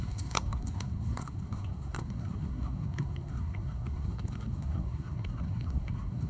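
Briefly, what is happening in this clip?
Dog gnawing and chewing a raw pork rib, with scattered small wet clicks and crunches of teeth on meat and bone over a steady low rumble.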